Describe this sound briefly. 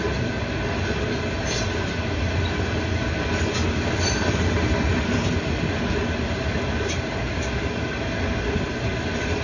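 Freight train's cars rolling past a level crossing: a steady rumble of steel wheels on rail, with irregular sharp clicks and clanks as wheels cross rail joints, heard from inside a car.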